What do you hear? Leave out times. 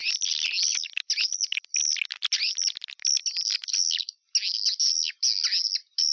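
Swiftlet lure call.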